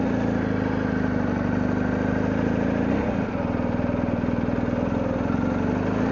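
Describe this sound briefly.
BMW R1250GS Adventure's boxer twin engine running at low revs under way.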